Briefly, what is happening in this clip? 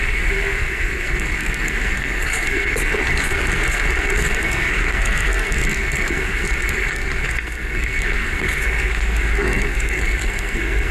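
Jeep running slowly over rough, rocky ground, heard from inside the cab: a steady engine and drivetrain rumble. Throughout there is a rapid, irregular chattering of a camera tapping against the windshield.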